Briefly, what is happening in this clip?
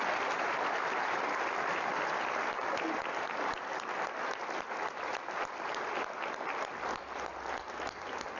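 Audience applauding in a hall.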